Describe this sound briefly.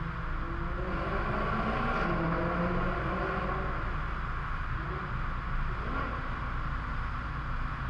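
Maserati GranTurismo S V8 engine and exhaust running at speed through a road tunnel, over steady road and tyre noise.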